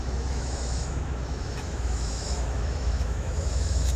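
Insects chirring high-pitched, the sound swelling and fading about three times, once every second and a half or so, over a steady low rumble.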